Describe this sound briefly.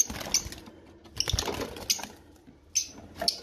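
Scratching and rustling in a straw-lined lovebird nest box, in irregular bursts, with a few short high squeaks.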